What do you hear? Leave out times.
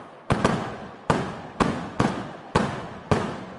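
Fireworks bursting overhead: a few widely spaced bangs.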